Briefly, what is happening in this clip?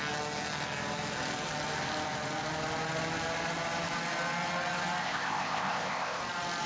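A pack of vintage racing karts, McCulloch MC49 two-stroke and flathead engines, running at high revs together, several engines overlapping. Their pitch keeps rising and falling as the karts pass, lift off and accelerate around the track.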